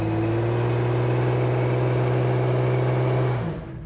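Jeep Cherokee XJ's engine held at high revs in four-wheel drive while its tyres spin in loose sand, digging the Jeep in to anchor it for a winch pull. The revs drop off sharply about three and a half seconds in.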